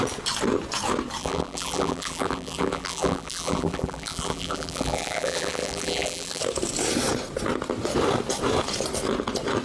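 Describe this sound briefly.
A person biting into and chewing a brittle sheet of ice: continuous close-up crunching and crackling with many sharp snaps as the ice breaks between the teeth.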